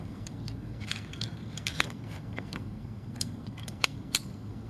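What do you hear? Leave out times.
Folding camp chair being unpacked and put together: the nylon storage bag rustling.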